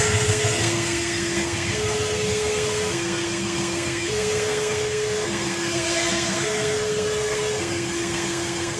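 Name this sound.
train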